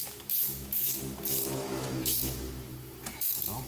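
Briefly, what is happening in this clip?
Ratchet wrench worked in short strokes, giving a string of sharp ratcheting clicks at uneven intervals, as a bolt is tightened during injector reinstallation.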